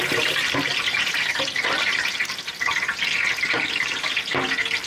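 Green chillies sizzling as they fry in a large pot of hot ghee and oil with whole spices, a metal ladle scraping and knocking against the pot several times as it stirs.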